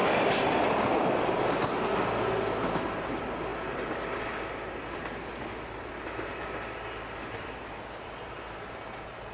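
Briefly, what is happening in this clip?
Irish Rail diesel trains passing at speed.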